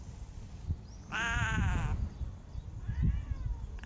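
Domestic cat meowing: one long, loud meow about one and a half seconds in, then a fainter, shorter meow near the end.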